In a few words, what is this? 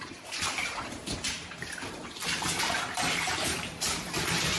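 footsteps in water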